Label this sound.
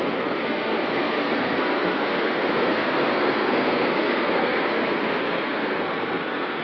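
wind noise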